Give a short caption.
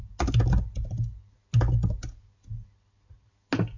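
Computer keyboard being typed on, with keystrokes clicking in four short bursts separated by brief pauses.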